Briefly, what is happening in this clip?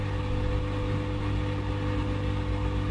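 Haier I-Pro Series 7 (HW80-B14979) front-loading washing machine in its wash cycle: a steady motor hum with laundry and water sloshing in the drum.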